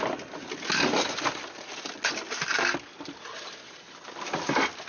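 Wire top of a small-animal cage being lifted off its plastic base and out of a cardboard box: irregular rattling and scraping of the metal mesh and rustling cardboard, with one sharp knock a little over two seconds in.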